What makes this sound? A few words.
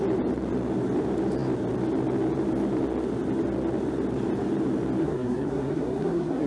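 turboprop engine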